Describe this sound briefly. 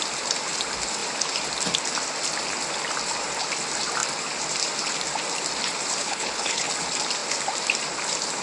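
Steady rain falling, with many small drop ticks in a continuous hiss.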